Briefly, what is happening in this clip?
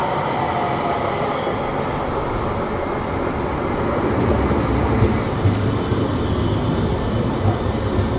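Tram running along its rails: a steady rumbling noise, with thin high whining tones held over much of it.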